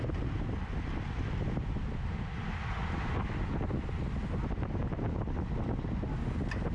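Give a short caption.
Steady wind rush on an action camera's microphone, with tyre and road rumble, on a road bike riding at about 30 mph in a racing bunch.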